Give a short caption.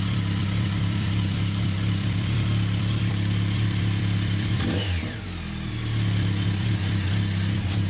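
BMW K1200 GT inline-four engine idling steadily at tick-over, with the clutch rattle that a worn cush drive in the clutch basket is taken to cause.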